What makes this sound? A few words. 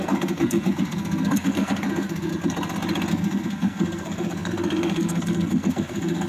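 outboard motor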